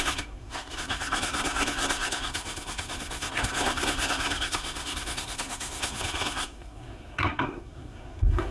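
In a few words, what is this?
rubbing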